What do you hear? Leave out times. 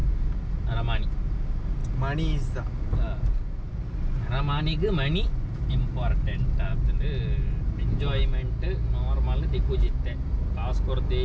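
Steady low rumble of a car's engine and tyres heard from inside the cabin while driving along a road.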